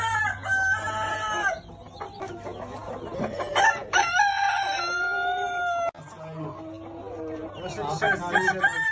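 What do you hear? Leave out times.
Brahma roosters crowing several times in turn.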